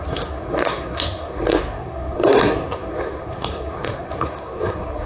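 Close-miked crunchy chewing of a hard, dry roasted slate piece: a string of irregular crisp crunches, the loudest about halfway through.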